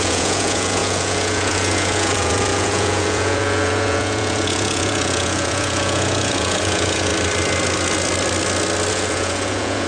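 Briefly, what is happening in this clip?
Walk-behind stump grinder running under load, its toothed cutting wheel grinding into an oak stump: a steady engine drone with continuous grinding noise over it.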